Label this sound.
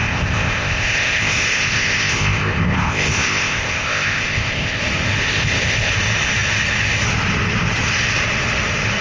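wind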